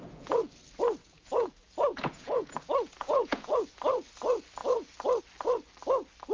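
A woman's voice imitating an orangutan: short 'ooh ooh' hoots repeated over and over in a steady rhythm, about two and a half a second.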